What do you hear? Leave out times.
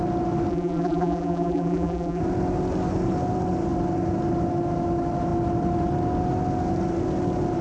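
Molecula FPV M7 long-range quadcopter's motors and two-blade propellers humming at one steady pitch while cruising, heard on the onboard camera.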